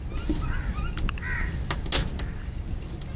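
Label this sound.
bird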